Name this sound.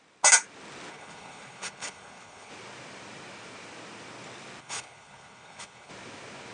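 hiss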